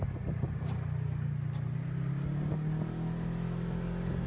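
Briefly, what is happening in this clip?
Polaris RZR 1000 side-by-side's twin-cylinder engine running steadily under way, heard from the cab with wind and bumpy road noise over the first two-thirds. Later the noise thins and the engine note falls and rises again.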